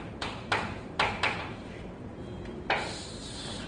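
Chalk on a chalkboard: quick taps and short strokes of writing in the first second and a half, then one longer scraping stroke lasting about a second, around three seconds in.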